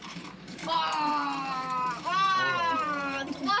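Speech: a long, drawn-out, wavering voice counting aloud, starting about a second in.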